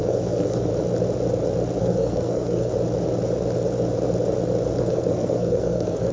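A steady mechanical hum with a low electrical buzz, like a small motor or ventilation unit running.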